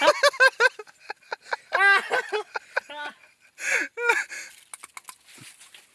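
A boy's short pained cries and groans, several brief yelps in bursts over the first four and a half seconds. After that come only faint clicks and rustles.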